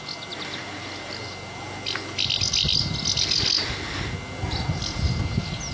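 A flock of house martins calling in flight: quick, high, twittering chirps, a few soft ones early and a loud cluster about two to three and a half seconds in, then scattered calls. A low rumble on the microphone joins about two seconds in.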